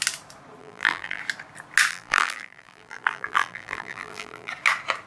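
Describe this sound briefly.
Plastic casing of a Fujitsu Lifebook laptop battery being prised apart by hand, the case clicking and cracking as it gives along its cut seam. A run of small clicks and creaks, with three sharp cracks.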